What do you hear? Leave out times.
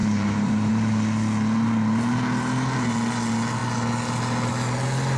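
Diesel engine of a modified Super Sport class pulling tractor running flat out while dragging a weight-transfer sled.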